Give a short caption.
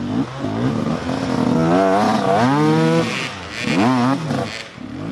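Enduro dirt bike engine revving hard under load on a steep climb, the revs rising and falling again and again.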